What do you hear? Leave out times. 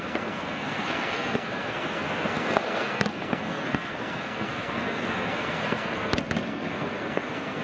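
Mass New Year fireworks and firecrackers going off at once.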